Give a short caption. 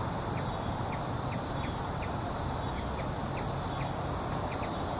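Backyard insects chirping in a rapid, evenly pulsed rhythm with a high buzz.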